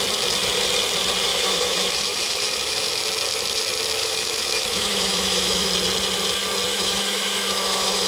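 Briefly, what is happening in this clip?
Personal bullet-style blender switching on and running steadily, blending mint leaves, cumin and yogurt into a drink mixture.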